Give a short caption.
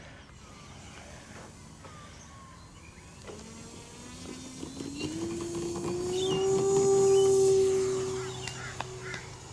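Electric RC Rare Bear warbird's E-flite 110 brushless motor and three-blade propeller spooling up for the takeoff run.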